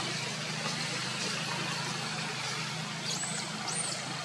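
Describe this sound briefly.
Steady low engine-like hum, like distant traffic, under a scatter of short rising-and-falling chirping calls.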